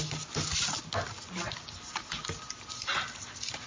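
Irregular sharp clicks and light crinkling as the drain wire is pulled out of a double-wall shielded RF Armor cable and the wire and cable are handled on a tabletop.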